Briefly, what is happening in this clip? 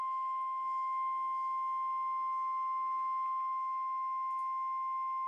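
NOAA Weather Radio 1050 Hz warning alarm tone.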